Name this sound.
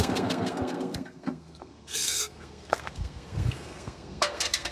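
tractor engine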